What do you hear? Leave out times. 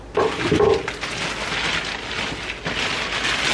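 Unboxing handling noise: plastic wrapping crinkling and rustling, with knocks of packaging and items against a cardboard box and the floor.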